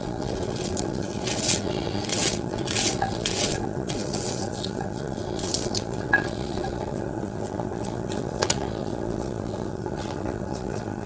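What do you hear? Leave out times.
Fingers snapping and peeling apart raw chopped onion layers.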